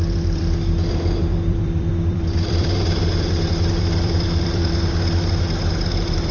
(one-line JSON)
{"title": "Hofburg construction noise, Vienna", "date": "2011-08-16 15:35:00", "description": "Hofburg construction noise", "latitude": "48.21", "longitude": "16.36", "altitude": "180", "timezone": "Europe/Vienna"}